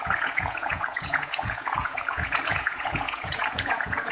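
Coconut-milk curry gravy boiling in a metal kadai: faint, steady bubbling with small pops and plops. There is a light click about a second in and a louder one past three seconds in.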